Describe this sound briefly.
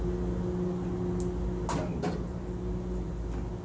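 Steady hum of an outdoor air-conditioning condenser unit.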